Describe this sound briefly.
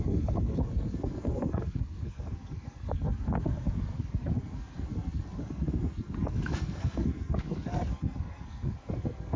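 Wind buffeting the phone's microphone, a heavy low rumble that comes and goes in gusts.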